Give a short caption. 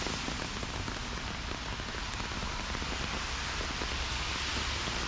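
Steady rain falling, an even hiss over a low rumble.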